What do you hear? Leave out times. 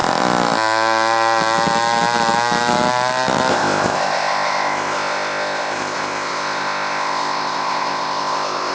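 Homelite Super 66 two-stroke chainsaw starting: a few sputtering bursts.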